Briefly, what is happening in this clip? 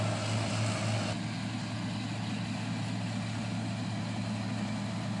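Case IH 2188 combine harvesting soybeans: its diesel engine and threshing machinery running with a steady low hum.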